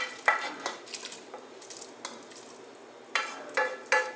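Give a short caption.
A utensil knocking and scraping against a stainless steel pot as browned ground beef is transferred into water.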